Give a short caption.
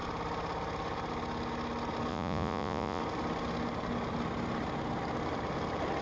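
Propeller aircraft engines running steadily in flight.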